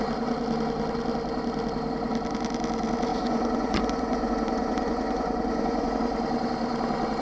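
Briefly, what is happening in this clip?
Motorcycle engine running steadily while the bike cruises along, heard from a camera mounted low on the motorcycle.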